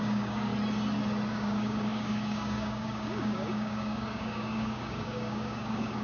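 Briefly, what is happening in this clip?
A steady low machine hum with a constant drone, over a faint background haze.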